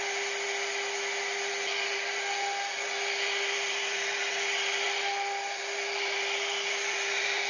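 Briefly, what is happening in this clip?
CNC router spindle running steadily, its cutter carving a relief pattern into a wooden door panel: a constant whine over the hiss of the bit cutting the wood.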